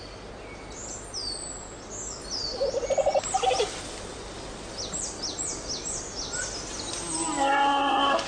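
Giant panda giving goat-like bleating calls, a short one about two and a half seconds in and a louder, longer one near the end: a mating-season call. Birds chirp throughout with repeated short, falling notes.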